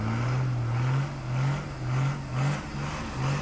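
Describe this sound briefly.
Diesel 4WD engine running steadily.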